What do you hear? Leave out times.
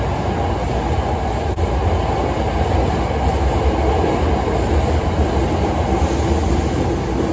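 Hankyu Kyo-train Garaku electric train pulling out of the platform.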